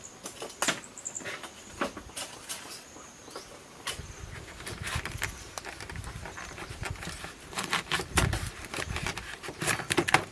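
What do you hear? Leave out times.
Near-quiet room tone with sparse faint clicks and taps of a kitchen knife cutting pumpkin against a woven bamboo tray.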